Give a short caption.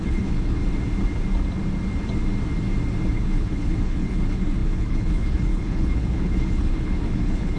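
Boeing 777-300ER's GE90 turbofan engines running steadily, heard from inside the passenger cabin: a constant low rumble and rush of noise with a thin, steady whine on top.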